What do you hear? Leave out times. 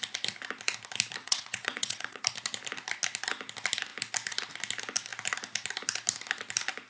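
Fast touch-typing on a custom mechanical keyboard: a dense, steady run of keystroke clacks with a creamy-ish clack.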